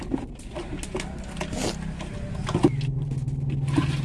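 A steady low engine hum that settles into a firmer, even drone about three seconds in, over small wet clicks and splashes of gram-flour batter being beaten by hand in a steel bowl.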